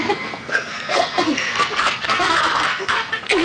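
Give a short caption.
Several people laughing and giggling together, overlapping, with a few voices mixed in.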